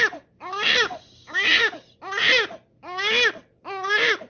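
Infant crying in a run of short, regular wails, about six of them, each rising and then falling in pitch: fussy crying from a baby whose temperature has just read normal.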